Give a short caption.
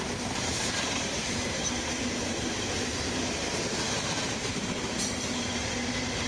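Freight cars of a CSX train rolling past on the rails, a steady rumble with a low hum and occasional sharp clicks from the wheels.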